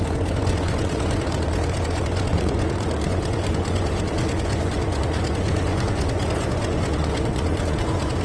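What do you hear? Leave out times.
The four-cylinder Lycoming 360 engine of a newly built Lancair 360, running uncowled with its propeller turning and idling steadily on its first engine run.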